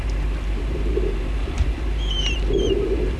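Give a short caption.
Kestrels calling inside a nest box: short, high, wavering notes come again and again.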